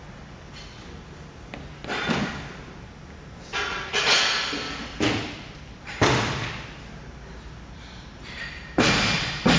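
About seven heavy thuds and bangs at irregular intervals, each with a short echo in a large hall.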